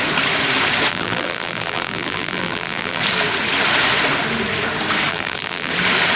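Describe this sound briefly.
Ground-level fountain jets splashing onto wet paving.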